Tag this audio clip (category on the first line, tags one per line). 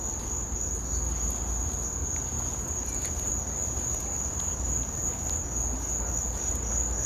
Soundscapes > Nature
ambience
cicada
cricket
field-recording
nature
night
spring
summer